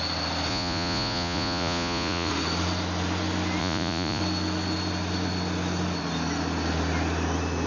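A large engine running steadily: a low, even drone with a thin high whine over it, cutting in abruptly just after the start.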